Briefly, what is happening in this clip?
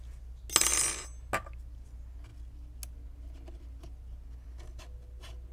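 Small clicks and light scraping of metal tweezers picking at sticky adhesive tape in the edge of a laptop's screen assembly.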